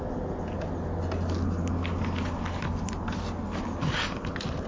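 Light clicks and small scrapes of a tape measure and pencil marking out hole positions on a wooden board, with one louder scrape about four seconds in, over a steady low hum.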